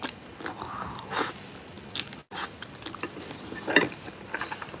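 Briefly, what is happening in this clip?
A person chewing a mouthful of stir-fried beef noodles: faint, wet mouth sounds with a few louder smacks spread across the stretch.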